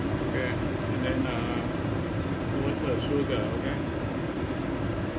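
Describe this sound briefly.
A steady low hum of kitchen background noise.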